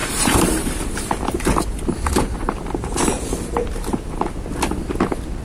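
Pages of a fashion magazine being turned by hand: a string of faint, soft rustles and flaps.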